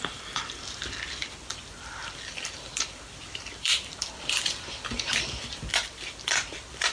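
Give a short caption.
Close-up eating sounds: chewing, with a run of short sharp cracks and snaps as cooked seafood shells are peeled by hand.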